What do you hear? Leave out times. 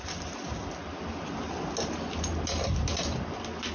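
Glossy black plastic film crinkling and rustling in irregular bursts as hands bunch it up off the roll.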